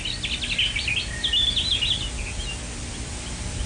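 Birds chirping: a rapid trill followed by quick warbling chirps, dying away a little past halfway, over a steady low rumble.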